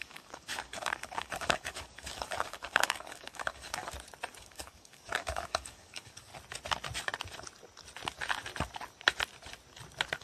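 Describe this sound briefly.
A dog crunching dry kibble from a paper bowl, sharp irregular crunches coming in clusters, with the paper bowl crinkling under its muzzle.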